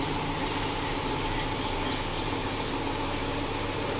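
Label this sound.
machine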